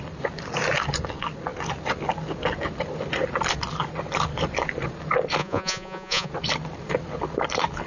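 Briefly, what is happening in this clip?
Close-miked eating of braised pork knuckle: biting, chewing and sticky smacking as the meat is pulled apart by gloved hands, in a dense run of quick clicks and smacks.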